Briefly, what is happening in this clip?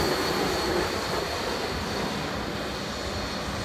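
Jet engines of a four-engined BAe 146 airliner running as it taxis on a gravel runway: a steady rush with a high whine.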